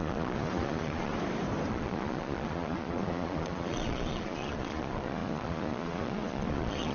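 Steady wind rushing over the microphone along with the wash of sea water, with no distinct events standing out.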